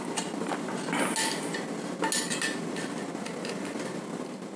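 Screwdriver working the screws on the sheet-metal back cover of an exhaust fan motor: a few light metallic clinks with a short ring, about a second apart, as the cover screws are loosened.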